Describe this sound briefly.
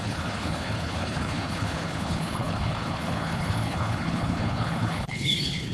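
5-inch gauge live-steam model of a NSW C38 class locomotive.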